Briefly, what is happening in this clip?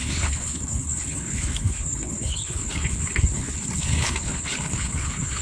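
Outdoor ambience dominated by a steady, high-pitched insect drone, over a low rumble and faint distant voices.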